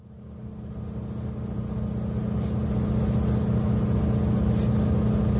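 KiHa 183 series diesel railcar engines idling with a steady low throb, fading in at the start.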